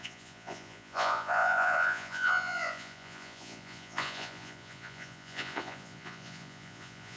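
A rooster crows once, starting about a second in: a call of nearly two seconds that ends on a falling note. Afterwards come a few light knocks and scrapes of a spoon stirring chopped meat and greens in a plastic bowl.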